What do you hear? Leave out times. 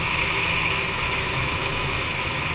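Inline-four sport motorcycle engine running under way, its note rising and falling as the throttle changes, over a steady rush of wind noise.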